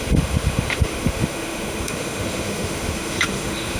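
Handling sounds from a screwdriver and hands at a pyranometer's ventilator mount: a run of low thumps in the first second and a half, then a few sharp clicks of metal. A faint steady hum lies underneath.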